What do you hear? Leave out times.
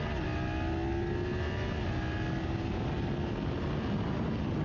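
BMW F900R's 895 cc parallel-twin engine idling steadily.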